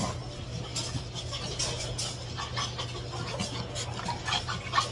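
Small dogs eating at a food bowl on a tiled floor: irregular soft clicks and scraping, over a steady low hum.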